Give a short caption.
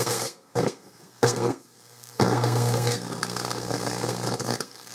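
High-voltage transformer buzzing as 590 V drives current through a water-soaked pencil, with crackling and sharp pops of electrical arcing and burning through the graphite.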